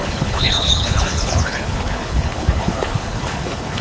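Wind rumbling unevenly on the microphone, with a bird singing a short run of repeated high notes about half a second in, and faint distant voices.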